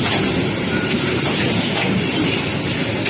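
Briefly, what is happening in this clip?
Loaded coal wagons of a long freight train rolling past: a steady rumble of steel wheels on the rails.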